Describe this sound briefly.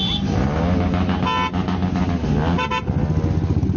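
Motorcycle engines running, their revs rising and falling.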